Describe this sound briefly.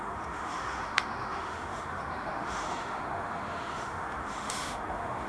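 Steady distant motorway traffic noise.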